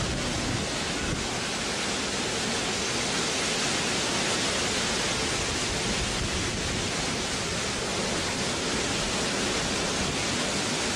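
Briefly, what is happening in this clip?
Steady loud rushing hiss of heavy rain and wind, with a gusty rumble low down.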